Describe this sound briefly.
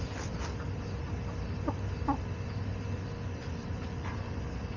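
Backyard chickens clucking.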